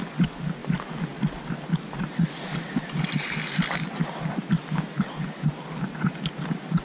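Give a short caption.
Spinning reel being cranked to retrieve a cast lure.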